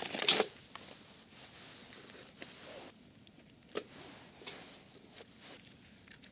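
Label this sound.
fire preparation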